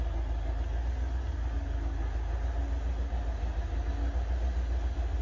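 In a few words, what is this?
car engine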